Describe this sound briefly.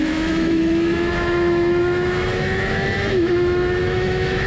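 Suzuki GSX-R750 SRAD's inline-four engine with an aftermarket exhaust, heard onboard at full throttle around a track.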